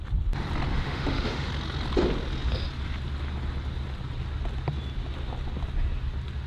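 A steady low engine drone with wind noise on the microphone.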